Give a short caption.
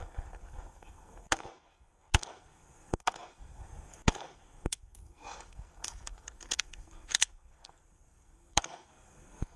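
Pistol fired again and again: single shots and quick pairs, with strings of rapid shots late on, from the shooter's own position. Between the strings come stretches of rushing noise.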